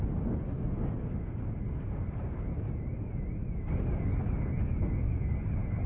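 A steady low rumble with wind buffeting the microphone, and a faint warbling high tone that comes in about halfway through.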